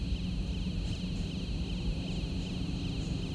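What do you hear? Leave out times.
A train approaching in the distance: a steady low hum that slowly grows louder, over a steady high-pitched whine.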